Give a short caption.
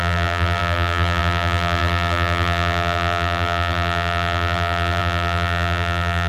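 2007 Suzuki V-Strom DL1000's 996 cc 90-degree V-twin idling steadily while it warms up after a cold start.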